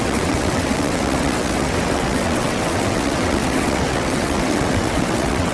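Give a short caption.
Iguazu Falls: a large waterfall pouring over cliffs in a loud, steady, unbroken rush of water.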